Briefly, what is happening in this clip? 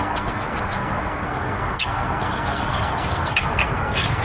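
California quail pecking seed off a wooden picnic table: irregular small taps.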